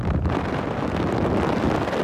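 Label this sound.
wind noise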